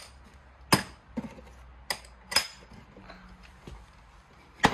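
Plastic socket-set case being opened: its metal latches snap open and the lid and tools knock, about six sharp clicks spread over a few seconds, the loudest about a second in and near the end.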